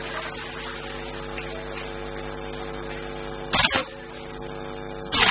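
Steady electrical mains hum, a low buzz with several steady tones, running under a faint hiss. A brief loud sound breaks in about three and a half seconds in, and short louder bursts come near the end.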